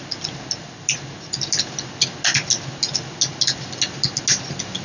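Computer keyboard typing: a run of quick, irregular keystroke clicks.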